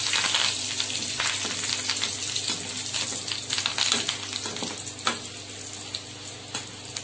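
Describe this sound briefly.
Curry leaves sizzling in hot oil in a kadai, stirred with a metal spatula and skimmer that click against the pan now and then. The sizzle fades steadily as the oil cools with the stove off.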